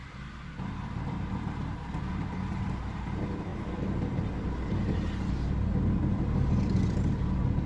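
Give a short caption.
Riding in a vehicle along a highway: steady wind and road noise.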